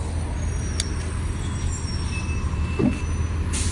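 Outdoor background noise: a steady low rumble, like distant traffic, with a faint click about a second in.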